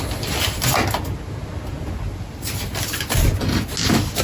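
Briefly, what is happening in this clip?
Tarot cards being handled on a table.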